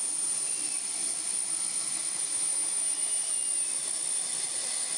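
Jet turbine engine on a John Deere pulling tractor running under full power as it drags the sled: a loud, steady rush of noise with a high whine that holds one pitch.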